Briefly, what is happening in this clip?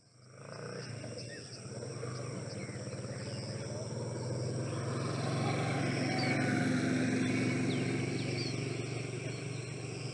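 Small birds chirping and whistling in short calls over a steady low hum in an outdoor morning field recording.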